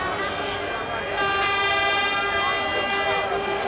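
Crowd of celebrating football fans shouting, with a horn blasting one long steady note for about two seconds, starting about one and a half seconds in.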